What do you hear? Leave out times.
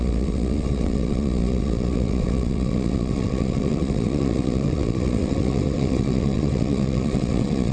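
Bushby Mustang II light aircraft's piston engine and propeller droning steadily in cruise, heard from inside the cockpit with air rushing over the canopy.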